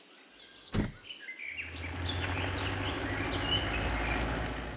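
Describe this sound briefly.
Outdoor ambience of birds chirping.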